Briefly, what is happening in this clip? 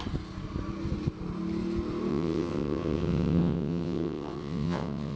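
Battery-powered toy Thomas engine running along plastic track.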